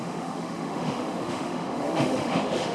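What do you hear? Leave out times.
Semboku Rapid Railway 3000 series electric train pulling out of a station.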